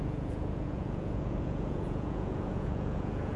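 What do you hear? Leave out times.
Motor scooter being ridden along a road: a steady engine note under continuous rumble of wind and road noise.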